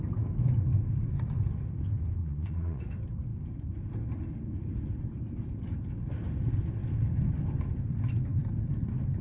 Lithuania, soviet cars museum/ fence
soviet cars museum near Moletai, Lithuania. the atmosphere...hm, the sound of fence through contact mics shows the atmosphere best of all